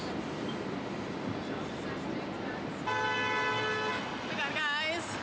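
Steady, dense background rumble, then a single horn blast held for about a second, a little past halfway through; a voice comes in near the end.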